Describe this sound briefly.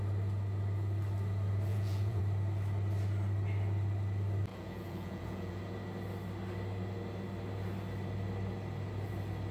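Flour pouring from a sack into a dough mixer bowl.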